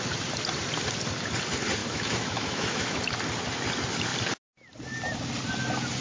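Rainwater trickling through shallow flooded grass, a steady hiss with small ticks, broken by a brief dropout to silence a little past halfway. After the dropout a few short, faint chirps sound over the water.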